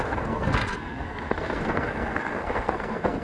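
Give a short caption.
Mountain bike descending a rocky, gravelly trail: tyres rumbling and crunching over stones and the bike rattling, with frequent sharp knocks, under a steady rushing noise on the body-mounted camera's microphone.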